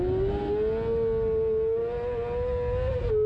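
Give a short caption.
Cross kart engine running hard, its pitch rising and falling with the throttle through the corners.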